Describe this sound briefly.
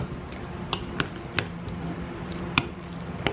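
A utensil knocking and scraping against a bowl while mashing and mixing cooked potatoes with milk: about a dozen sharp, irregular clacks over a faint steady hum.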